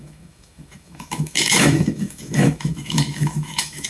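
Gloved hands handling wires and small parts in a metal distributor housing: soft rustling and light clicks starting about a second in, with a repeated soft low pulsing alongside.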